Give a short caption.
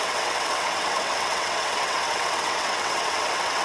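Film projector running steadily, a continuous mechanical whir.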